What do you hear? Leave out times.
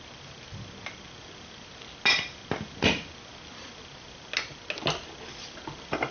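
Metal parts of a Sherman auxiliary transmission clunking as it is taken apart by hand: a few separate sharp knocks as the shifter top cover comes off.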